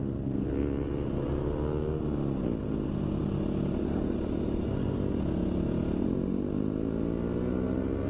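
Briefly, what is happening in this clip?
Husqvarna FE 350 single-cylinder four-stroke enduro engine under way, repeatedly rising in pitch and dropping back several times as it changes gear.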